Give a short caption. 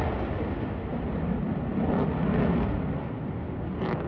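F-22 Raptor's twin Pratt & Whitney F119 turbofans at high power as the jet climbs away after takeoff.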